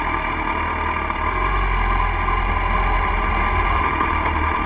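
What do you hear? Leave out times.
Motorcycle engine and wind noise at highway speed, heard from a camera on the bike, with the engine note falling slowly as it decelerates.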